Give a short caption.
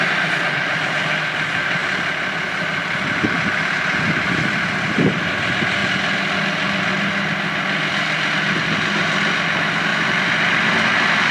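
Lyd1 narrow-gauge diesel locomotive's engine running steadily as it hauls its coaches past, a constant drone with a held tone.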